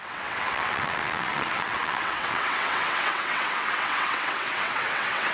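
Steady city street traffic noise, a continuous wash of passing cars, fading in at the start.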